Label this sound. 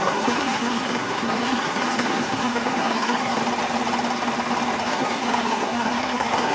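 metal lathe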